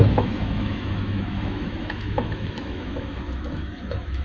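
Scattered small clicks and taps of fingers handling a Toyota 6602 sewing machine's drive belt and motor pulley, the loudest just at the start, over a low steady hum.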